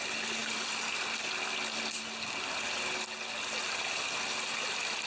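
Creek water rushing steadily down a concrete channel, an even hiss of moving water, with a few faint clicks.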